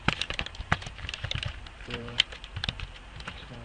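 Typing on a computer keyboard: a run of irregular keystrokes starting a moment in and continuing throughout.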